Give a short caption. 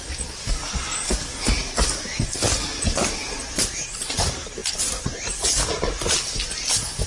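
Footsteps of people walking on a dirt forest trail covered in dry leaves.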